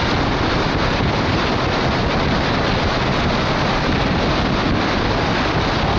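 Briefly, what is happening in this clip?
Steady rushing wind noise on the microphone of a camera mounted on the roof of a truck driving at highway speed, mixed with the hiss of tyres on a wet road.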